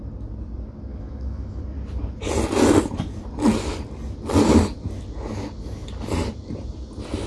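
A man slurping thin noodles from a bowl of soup noodles: a run of airy slurps starting about two seconds in, the first three loudest, with two smaller ones near the end.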